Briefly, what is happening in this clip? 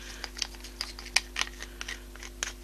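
Small plastic spatula scraping and tapping against a thin plastic measuring cup and bowl while emptying the oil and fragrance mix onto the dry powder.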